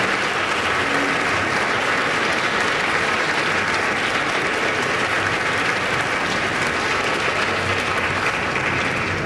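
A large audience clapping steadily in applause.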